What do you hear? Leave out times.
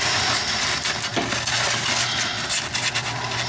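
Rough paper shop towel rubbed and crumpled by gloved hands around small bolts to dry them: a faint, uneven rustle with many small scattered clicks.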